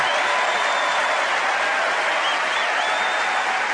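A large convention crowd applauding steadily, easing off slightly toward the end.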